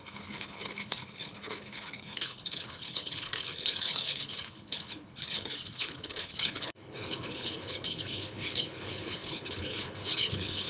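Wire balloon whisk stirring chocolate pudding mix in a stainless-steel saucepan: rapid scraping and rattling of metal wires against the pan. There is a short lull about five seconds in and a break about seven seconds in, after which the whisking starts again.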